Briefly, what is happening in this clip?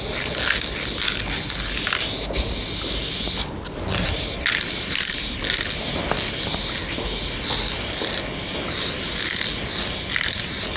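Aerosol spray-paint can hissing in long, steady sprays.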